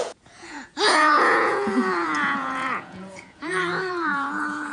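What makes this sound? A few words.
human voice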